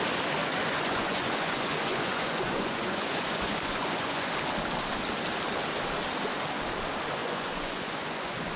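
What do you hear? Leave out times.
Rain-swollen forest creek rushing steadily over small falls and cascades.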